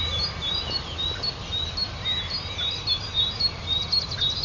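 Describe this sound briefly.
Dawn chorus of several songbirds singing at once, dominated by fast series of short, high repeated notes, over a steady low background hum.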